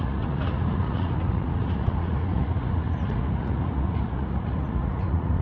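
A 1978 Mercury two-stroke outboard motor running steadily, heard as a low rumble mixed with wind noise on the microphone.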